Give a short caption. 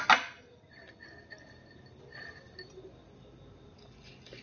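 Metal spoon clinking against glass serving bowls.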